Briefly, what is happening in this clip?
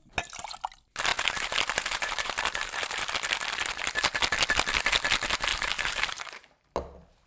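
A margarita being mixed: ice and glass clinking and clattering.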